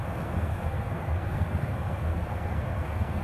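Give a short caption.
Steady low rumble and hiss of a TTC Toronto Rocket subway train running between stations, heard from inside the passenger car.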